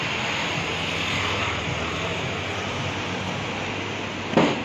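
Busy street noise: a steady wash of traffic and passers-by, with one sharp thump near the end.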